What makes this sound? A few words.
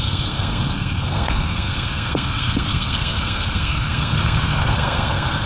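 golf club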